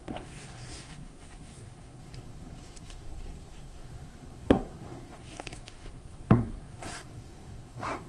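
Hands handling and turning a Glock pistol, with light rubbing and scuffing and two sharp clicks, one just past halfway and a louder one about two seconds later.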